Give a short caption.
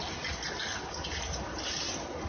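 Milk pouring from a plastic milk jug into a bowl of cornflakes, splashing and trickling unevenly onto the cereal.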